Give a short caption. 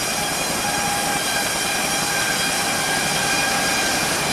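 Steady mechanical noise.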